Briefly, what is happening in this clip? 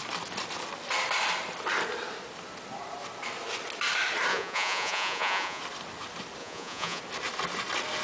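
A paper towel rustling and rubbing as dried thermal paste is wiped off a laptop processor, with a few small clicks and knocks of handling, coming irregularly.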